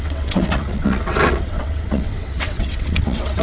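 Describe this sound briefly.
Steady low drone of the RM900 ballast cleaning machine's diesel engine, with faint scattered knocks.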